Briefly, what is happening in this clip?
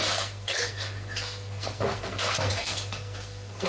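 Crockery and cutlery being handled while a cup of tea is made: a scattering of short clinks and knocks over a low steady hum.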